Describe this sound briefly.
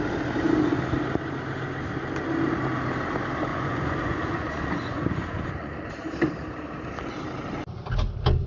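Log truck's diesel engine running steadily.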